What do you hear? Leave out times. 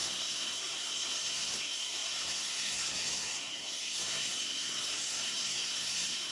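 Electric miter saw running, its spinning blade cutting a spiral groove into a wooden dowel that is turned against it by a handheld electric drill: a steady high motor whine with gritty cutting noise.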